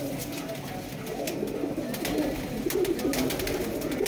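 Many domestic pigeons cooing together in overlapping low, wavering coos, with scattered sharp clicks.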